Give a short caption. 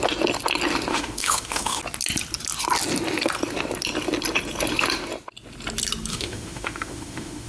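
Close-miked mouth sounds of eating a breakfast burrito: wet chewing with many sharp clicks and crunches.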